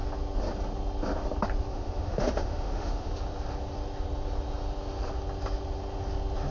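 A steady low mechanical hum with a few scattered clicks and knocks.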